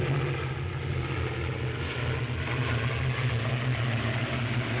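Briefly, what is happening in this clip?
A formation of six aircraft flying overhead, their engines droning steadily.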